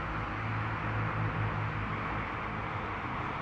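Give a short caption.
Twin jet engines of a Rouge Airbus A319 running at takeoff thrust as the airliner rolls away down the runway.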